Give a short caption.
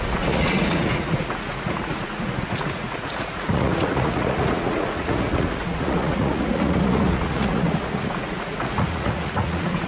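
Steady heavy rain with low rolls of thunder that swell and fade several times.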